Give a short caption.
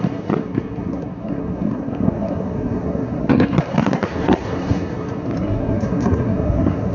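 Aerial firework shells bursting in rapid volleys: clusters of sharp bangs.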